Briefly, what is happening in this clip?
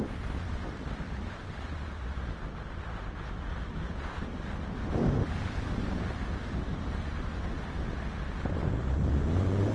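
Airflow rushing over the onboard camera of an ASW 28 model glider in flight.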